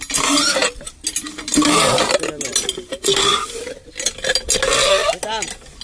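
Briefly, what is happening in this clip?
Indistinct human voices with scattered clattering and scraping noises.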